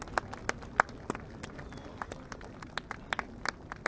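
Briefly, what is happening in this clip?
Scattered hand clapping from a few spectators.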